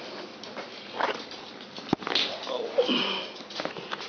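West Highland White Terrier puppy sniffing close to the microphone, with a sharp click about halfway through and a short falling pitched sound a little later.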